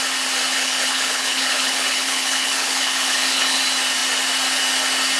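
Electric drill running at a steady speed, spinning an oiled model steam engine piston inside its brass cylinder to lap in a stiff bore. One constant tone holds under a steady hiss.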